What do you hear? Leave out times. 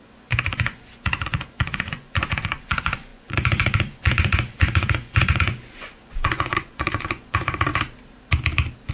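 Typing sound test on a Wooting 60HE Hall-effect keyboard modded with a Tofu60 case, a polycarbonate switch plate, lubed switches and a tape mod.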